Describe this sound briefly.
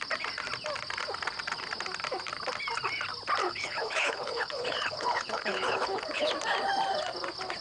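A flock of chickens clucking as they peck feed from a plastic pipe trough, with dense rapid tapping of beaks throughout.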